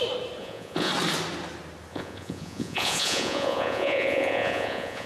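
A woman's voice calling to a dog in indistinct, high-pitched tones, in an echoing hall, with two sharp noisy bursts, the first nearly a second in and the second more than halfway through.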